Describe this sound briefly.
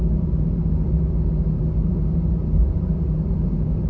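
Steady cabin noise of an Airbus A321 taxiing: a low rumble with an even hum from its CFM56 turbofan engines running at taxi power.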